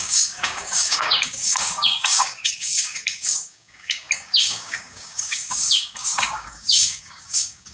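A bird chirping over and over, short high calls about twice a second.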